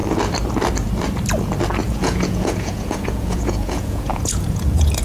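Close-miked chewing of crisp cucumber slices: many small wet crunches and mouth clicks, with a sharper crunch about four seconds in as another slice is bitten.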